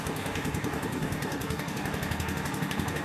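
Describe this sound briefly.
Boat engine running steadily with an even, rapid pulse.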